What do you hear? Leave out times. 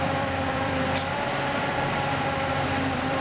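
Hyundai tracked excavator working with a demolition crusher attachment: its engine and hydraulics run with a steady, slightly wavering whine over a low rumble that rises and falls.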